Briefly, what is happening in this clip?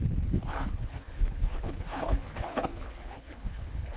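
Ibis Mojo HDR 650 mountain bike descending a dirt singletrack: a constant low rumble of wind and trail noise on a chest-mounted camera, broken by frequent rattles and knocks from the bike over roots and ruts.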